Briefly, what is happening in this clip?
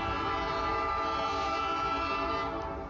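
Air horn of Hobo Railroad diesel locomotive 958 as it approaches, sounding for the road crossing: four long blasts with a brief toot just before the last. The later blasts are louder as the train nears, over a low rumble.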